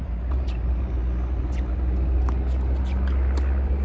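A steady, loud low rumble with faint scattered sharp ticks over it.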